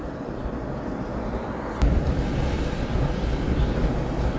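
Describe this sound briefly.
Passing road traffic.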